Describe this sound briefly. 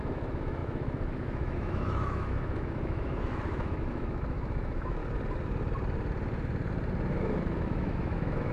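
Motorcycle engine running at low speed, with a steady rumble of wind and road noise on the helmet microphone as the bike rolls slowly toward a stop.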